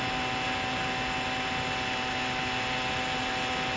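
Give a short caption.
Bixler 3 RC plane's electric motor and pusher propeller running at a constant pitch, picked up by the camera on board: a steady whine over rushing air.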